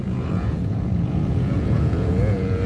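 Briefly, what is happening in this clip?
Motocross dirt bike engines revving up and down repeatedly as the bikes accelerate and ease off around the track, over a steady low hum.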